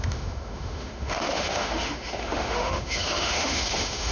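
Dry leaf litter and pine needles crackling and rustling under a Traxxas TRX-4 RC crawler climbing over tree roots, starting about one and a half seconds in, over a steady low rumble.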